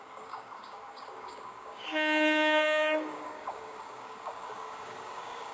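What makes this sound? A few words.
train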